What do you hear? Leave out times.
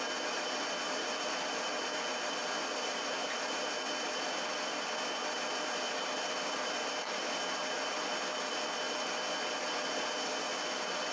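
A steady mechanical hum and hiss, broken by a few isolated sharp crunches of a Shar-Pei chewing raw chicken rib bones.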